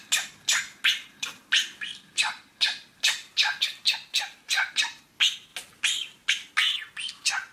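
Male budgerigar chattering without pause, repeating his own name as 'chap-chap-chappy' in short, quick calls at about three a second.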